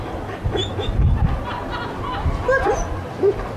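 A German shepherd giving a few short yelps, the loudest about two and a half seconds in and another just before the end, with a dull low thump about a second in.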